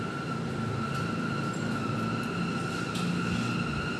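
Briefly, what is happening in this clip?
Steady machine noise.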